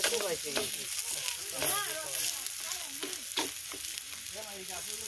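Dosa sizzling in a steel frying pan while a metal spatula presses and scrapes it, with a few sharp taps of the spatula against the pan.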